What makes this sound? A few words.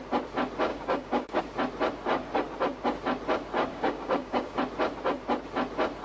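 steam locomotive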